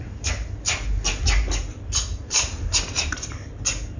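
Rustling and brushing right at the phone's microphone as it is handled, with hair and clothing rubbing against it: a quick, uneven run of short swishes, about two or three a second.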